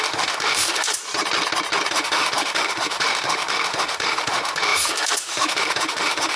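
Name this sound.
hit-and-miss engine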